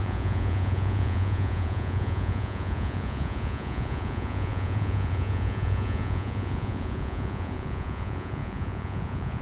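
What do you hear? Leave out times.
Jet engine noise from an Airbus A330 airliner rolling out along the runway after touchdown: a loud, steady rush with a deep low hum that slowly fades as the aircraft slows and moves away.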